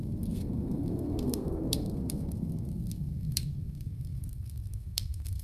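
Log fire crackling, with irregular sharp pops, over a steady low rumble of blizzard wind. A gust swells about one and a half seconds in and dies away.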